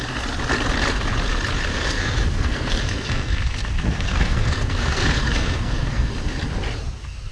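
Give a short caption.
Mountain bike rolling fast down a dry dirt trail: tyres on dirt and wind rushing over the camera microphone, with scattered rattles and knocks from the bike.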